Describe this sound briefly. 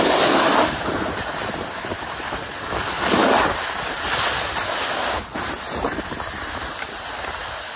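Snowboard sliding and carving over packed snow, a rushing scrape mixed with wind on the microphone.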